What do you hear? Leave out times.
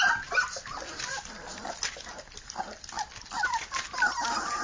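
Three-week-old Fila Brasileiro puppies eating raw minced meat from plates: high wavering whimpers and squeals over many small wet smacking and lapping clicks.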